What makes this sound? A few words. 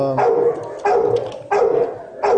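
dog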